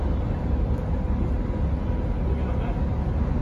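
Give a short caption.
Heavy diesel engine running steadily at a low rumble.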